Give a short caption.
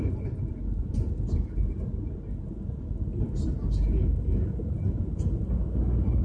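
Road noise inside a moving Mercedes-Benz car on a highway: a steady low rumble of tyres and engine, with frequent small clicks and rattles from the cabin.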